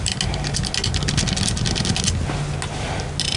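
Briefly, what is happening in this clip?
Small, irregular clicks and taps of a camcorder's plastic and metal body parts being handled and worked on by hand during disassembly, over a faint steady low hum.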